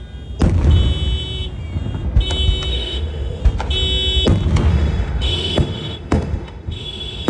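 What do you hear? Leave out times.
A car alarm beeping in a steady repeating rhythm, set off by the noise of the fireworks, with many sharp firework bangs going off among the beeps.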